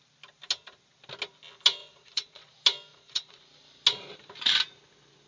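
Hot oil in a wok spitting and popping around a battered lotus flower as it fries: irregular sharp pops with a short crackling flurry about three and a half to four and a half seconds in. A faint steady hum lies underneath.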